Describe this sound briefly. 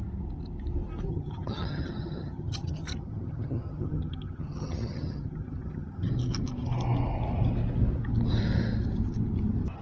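Rustling and small clicks from handling a just-landed bass and fishing gear on a pond bank over a steady low rumble on the microphone.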